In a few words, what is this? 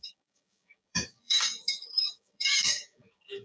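cutlery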